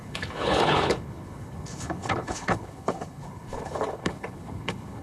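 A glass display cabinet door sliding, a short scrape about half a second in, followed by a scatter of light clicks and knocks as small concrete fragments are handled. The sharpest knock comes about two seconds in.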